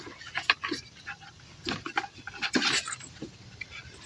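Rubber serpentine belt being worked off the pulleys by hand: short, irregular scrapes and rubbing sounds, with the engine off.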